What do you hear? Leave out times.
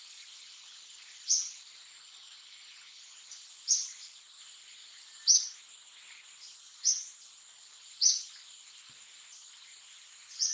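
Tropical treetop ambience.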